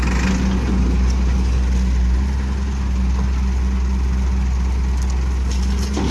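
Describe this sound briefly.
Diesel engines of a Hyundai wheeled hydraulic excavator and a farm tractor running close by.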